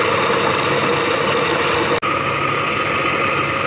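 Small electric motor of a plastic beginner's pottery wheel kit running steadily, a constant hum as the wheel head spins. The sound drops out for an instant about two seconds in.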